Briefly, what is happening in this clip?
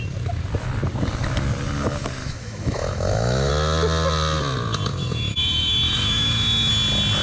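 Engines of 250cc enduro motorcycles running.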